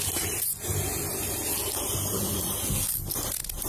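Body-worn camera scraping and rubbing against clothing and skin as an officer grips a person's arm to handcuff them. There is a sharp jolt a little over half a second in and a quick run of clicks near the end.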